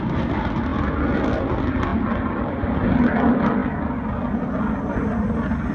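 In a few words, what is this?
jet aircraft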